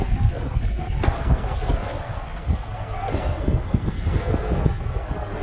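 Wind buffeting the microphone: a loud, gusty low rumble that comes and goes unevenly.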